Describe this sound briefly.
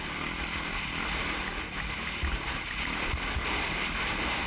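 Dirt bike engine running under way over rough ground, mixed with heavy wind on the microphone and frequent knocks from the bumpy trail.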